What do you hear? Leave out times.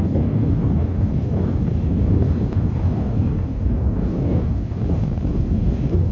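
Wind buffeting the camcorder microphone.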